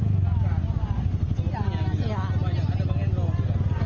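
Motorcycle engine idling close by, a steady low engine note running under people's voices.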